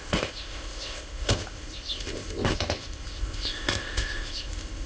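A few soft knocks and footsteps on a stone floor as a kneeling man gets to his feet, with faint short chirps from a caged parrot.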